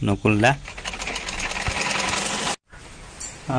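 Vintage black sewing machine running, stitching with a rapid, even ticking for about two seconds before cutting off suddenly.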